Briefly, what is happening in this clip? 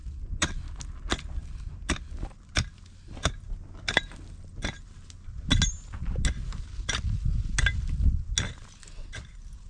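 A hand hammer striking rock, breaking up stony ground.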